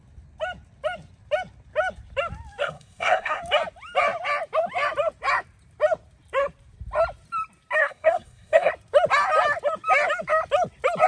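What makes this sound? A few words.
dog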